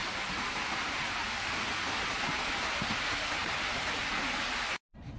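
Steady even outdoor hiss with a few faint ticks, cut off abruptly by an edit just after four and a half seconds in. It is followed by quieter background with a brief bird chirp near the end.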